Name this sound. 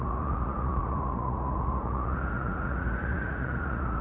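animal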